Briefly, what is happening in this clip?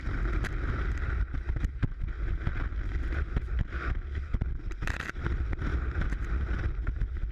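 Telemark ski running over snow, heard from a camera mounted on the ski: a continuous hiss and scrape of the ski on snow with many small knocks and rattles, over a heavy low wind rumble on the microphone.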